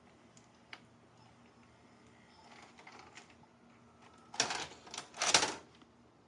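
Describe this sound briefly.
VCR ejecting a VHS cassette: a faint steady motor whir with a light click of the mechanism.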